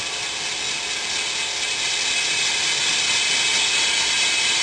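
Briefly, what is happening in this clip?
Hilti DD 200 diamond core drill running steadily with a 27 cm core bit cutting into a wall: a high motor whine over a grinding hiss.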